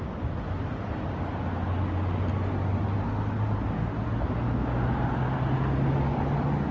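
Steady road traffic with a vehicle engine's low hum, its pitch slowly rising over the second half.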